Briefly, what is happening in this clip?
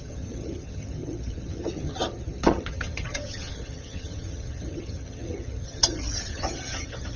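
Spoon stirring fried fish into curry in a metal pot on a gas stove, with a few sharp clinks of the spoon against the pot.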